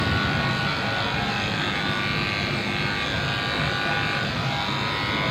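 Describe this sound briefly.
Electric pet grooming clippers running steadily, shaving a dog's coat down.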